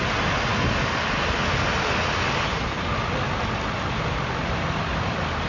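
Steady engine noise from motor vehicles, an even rumble and hiss with no distinct events.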